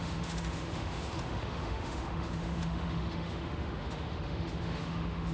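An engine running steadily: a low rumble with a hum that swells and fades a few times.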